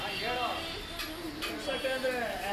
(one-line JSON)
{"title": "Bangalore, Sidda Ln, Chai", "date": "2009-11-14 14:37:00", "description": "India, Karnataka, Bangalore, Snack, Chai, bouiboui", "latitude": "12.97", "longitude": "77.58", "altitude": "913", "timezone": "Asia/Kolkata"}